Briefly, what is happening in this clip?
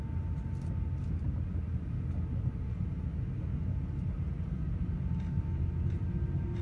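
Jet airliner taxiing, heard from inside the cabin.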